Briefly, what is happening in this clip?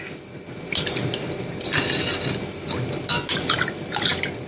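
Steel ladle stirring sugar into lemon water in a steel pot to dissolve it: irregular splashing and sloshing with sharp clinks of the ladle against the pot.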